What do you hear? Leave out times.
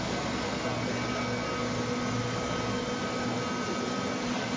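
Hand-held hot-air roofing welder running steadily, its blower motor giving an even hum and hiss as it heats a thermoplastic membrane seam.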